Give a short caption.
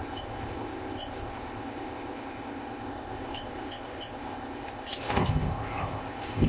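Haas TL-15 CNC lathe running with a steady mechanical tone, its tool turret indexing with short clunks.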